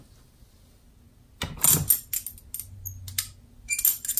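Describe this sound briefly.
Small metal objects clattering and clinking as they are handled.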